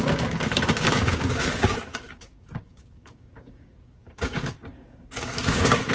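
Plastic bag of shredded cheese crinkling and rustling as cheese is taken out and sprinkled into a frying pan, in two bouts: one at the start and another about two-thirds through, with a few faint clicks between.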